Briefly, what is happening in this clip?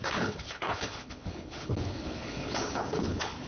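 Bread dough being handled on a floured wooden workbench: a string of short taps and thuds as pieces are pressed, pre-shaped and set down.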